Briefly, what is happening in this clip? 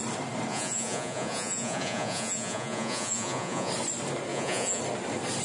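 Heidelberg sheet-fed offset printing press running at production speed.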